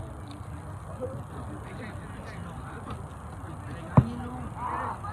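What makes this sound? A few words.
shouting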